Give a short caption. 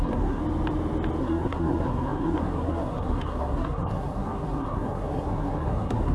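Steady road noise of a car driving at city speed, heard from inside the cabin: tyre rumble and engine hum.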